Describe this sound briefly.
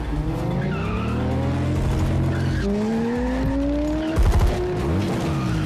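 Several motorcycle engines revving hard and passing at speed, their pitch climbing again and again as they shift up through the gears.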